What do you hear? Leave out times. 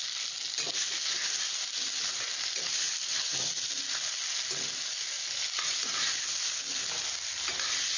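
Chicken pieces sizzling steadily in hot oil in a stainless steel pot. A steel spoon scrapes and clinks against the pot at irregular intervals as the meat is stirred.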